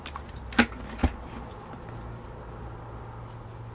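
Handling of a ring-binder cash wallet with plastic pockets: a few sharp clicks and taps in the first second and a half, the loudest a little under a second in, then only a faint low hum.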